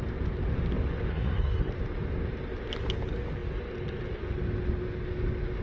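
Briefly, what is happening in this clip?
Inokim Quick electric scooter riding on a paved path: a steady low rumble of the tyres on the pavement and wind on the handlebar-mounted action camera, with a steady hum throughout and a few sharp rattles from bumps.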